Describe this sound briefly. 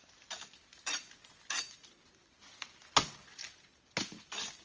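Machete chopping into the base of a clump of slender cane-like stems.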